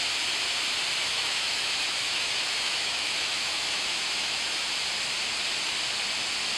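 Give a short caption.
Steady hiss of outdoor ambience, with no distinct events.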